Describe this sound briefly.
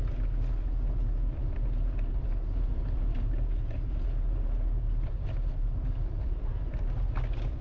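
Street noise picked up from a moving bicycle: a steady low rumble of wind and road noise on the microphone, with scattered light clicks and knocks.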